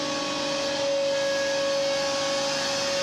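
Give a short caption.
CNC router spindle carving a relief design into a board, a steady high whine over a strong hiss of cutting and dust extraction through the hose on the head.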